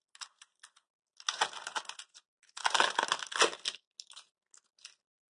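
Clear plastic cellophane packaging crinkling and rustling in the hands, with paper sheets sliding against it, in a few bursts: the two longest about one and two and a half seconds in.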